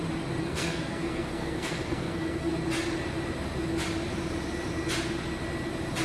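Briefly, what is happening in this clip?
Solventless silicone coating machine running.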